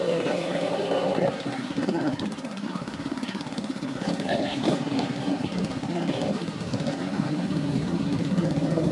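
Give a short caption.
ATV engines idling and revving across the bog pit, the pitch rising and falling.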